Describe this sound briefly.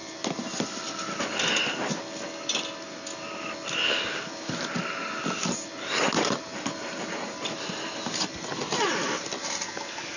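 Plastic DVD cases being handled and pulled out of a box: irregular clicks, taps and clatters, with a faint steady hum underneath.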